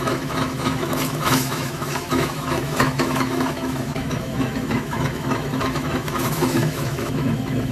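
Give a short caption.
Electric meat grinder running steadily, grinding chocolate-coated wafer ice cream cones, with scattered crackles from the crushed cones.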